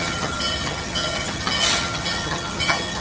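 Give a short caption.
Norfolk & Western J Class 611 steam locomotive standing at the platform, with a steady low rumble and a faint steady whine, broken by a few short, sharp noises.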